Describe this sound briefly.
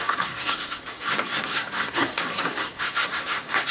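A watercolour brush rubbing in quick, repeated scrubbing strokes as it works raw sienna paint.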